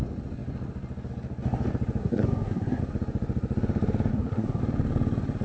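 Motorcycle engine running at low speed as the bike rolls along, a steady rapid throb.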